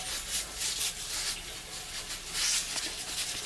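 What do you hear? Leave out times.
Layered cloth pad fabric rustling and rubbing in the hands as its curves are worked out from inside with a wooden stick, in short irregular scratchy strokes.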